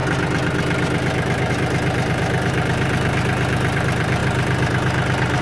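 Yanmar F22D compact tractor's diesel engine idling steadily, running smooth.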